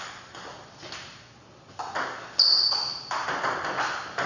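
Table tennis balls clicking off paddles and tables in rallies, sharp hollow ticks at an uneven pace with a quieter gap of about a second near the middle. One brief high squeak about two and a half seconds in is the loudest sound.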